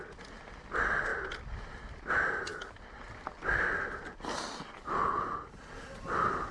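Mountain biker's heavy breathing from hard effort: six hard, evenly spaced breaths, one about every second and a third.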